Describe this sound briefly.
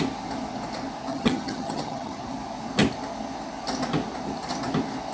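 Singer treadle sewing machine from 1891 running slowly as fabric is stitched, its needle mechanism making faint, irregular clicks.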